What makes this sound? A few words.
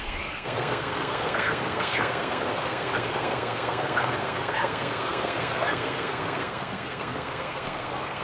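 nature ambience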